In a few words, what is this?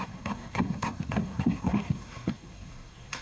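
file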